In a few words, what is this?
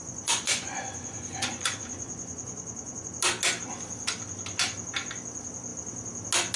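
torque wrench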